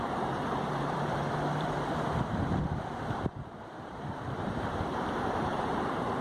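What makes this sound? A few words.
river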